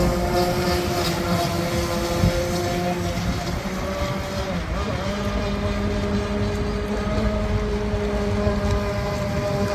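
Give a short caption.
Electric 6S RC speedboat running at speed over choppy water: a steady motor whine that drifts up and down in pitch with the throttle, with wind buffeting the microphone.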